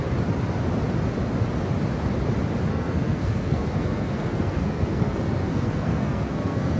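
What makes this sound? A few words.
creek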